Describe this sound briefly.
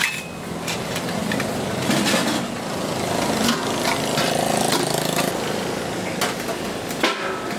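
Metal spatula clanking and scraping against a wok, with frequent sharp strikes, over the steady sizzle of noodles frying.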